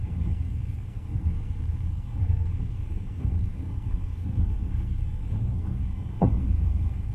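Steady low rumble of a vehicle in motion, heard from inside, with one short sharp knock about six seconds in.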